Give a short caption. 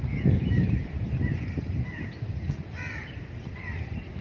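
Many birds chirping and calling in short, quickly repeated notes.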